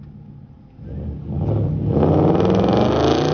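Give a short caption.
Ferrari sports car accelerating at full throttle, its engine note climbing in pitch.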